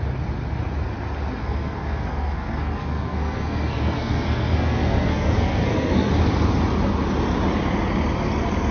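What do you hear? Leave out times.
Road traffic going by: several cars passing one after another over a steady low rumble, swelling and fading as each goes past.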